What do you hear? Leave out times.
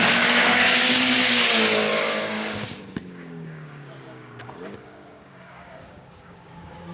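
Cars being driven hard around a race circuit, engines revving up and easing off in pitch as they pass, with loud tyre squeal in two long stretches.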